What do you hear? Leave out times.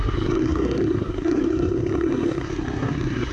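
Dirt bike engine revving up and dropping back again and again as the throttle is opened and closed, ridden fast along a muddy trail, with the clatter of the bike over rough ground.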